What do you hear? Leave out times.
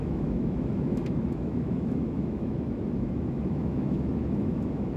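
Steady roar of an airliner's jet engines and rushing air, heard inside the passenger cabin in flight.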